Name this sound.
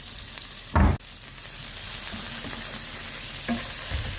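frying pan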